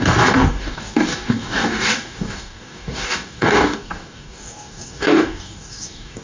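Irregular knocks and clatter of buckets and a large pot of cooked potatoes being handled on a tiled floor, as the potatoes are sorted by hand into the buckets. The sharpest knock comes a little past halfway.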